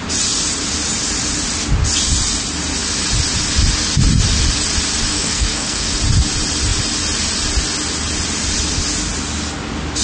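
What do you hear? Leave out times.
Gravity-feed airbrush spraying red paint onto a small fishing lure: a steady high hiss of air that breaks off briefly several times as the trigger is let go, with soft low knocks now and then.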